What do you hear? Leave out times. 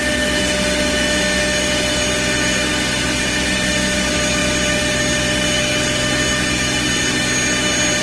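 CNC pool cue lathe running and turning a wooden cue blank: a steady high whine from its cutter spindles, with several steady tones over an even cutting noise.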